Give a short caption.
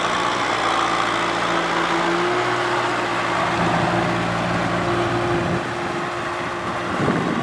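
Kubota M6040SU tractor's diesel engine running under load as it pulls a rotary cultivator through wet paddy mud.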